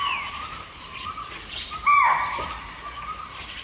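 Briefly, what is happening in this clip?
Birds chirping in short repeated calls over a steady high-pitched hum.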